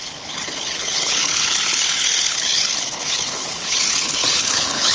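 Radio-controlled cars driving over gravel: a gear whine that rises and falls with the throttle, mixed with tyre crunch. It grows louder from about three and a half seconds in as an RC truck comes close.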